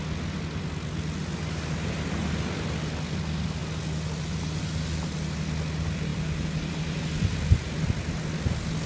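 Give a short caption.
Autogyro's engine and pusher propeller running steadily at a distance.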